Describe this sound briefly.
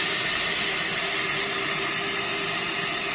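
Tough Mama stainless-steel electric kettle heating water toward a boil.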